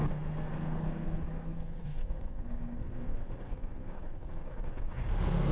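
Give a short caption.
Mitsubishi Lancer Evolution VII's turbocharged four-cylinder race engine, heard from inside the cabin while racing.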